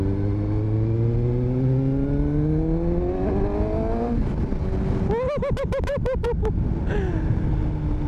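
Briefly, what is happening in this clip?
Suzuki GSX-S750 inline-four engine pulling hard under acceleration.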